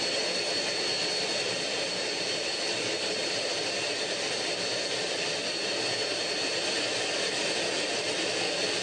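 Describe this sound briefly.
MiG-15 turbojet engine running steadily in flight, heard from inside the cockpit: an even rush of engine and air noise with a constant high whine.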